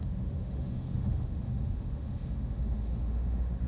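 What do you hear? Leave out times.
Inside a moving car: a steady low rumble of engine and road noise.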